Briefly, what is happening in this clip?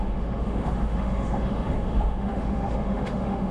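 Steady drone of a bus's engine and road noise heard from inside the cabin while driving, with a few sharp clicks and rattles.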